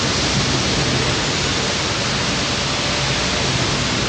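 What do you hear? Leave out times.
Heavy rain falling steadily: a dense, even hiss with no breaks.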